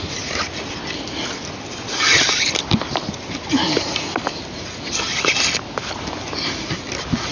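Cord rasping as it is wrapped and pulled tight around wooden poles in a lashing, in two short pulls about two and five seconds in, with a few light clicks and knocks from the poles.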